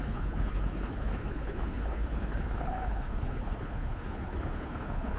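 Busy city street ambience: a steady low rumble of traffic with the murmur of passers-by's voices.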